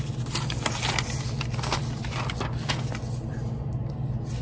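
Paper rustling with scattered soft crackles as papers and clippings are handled, over a steady low hum.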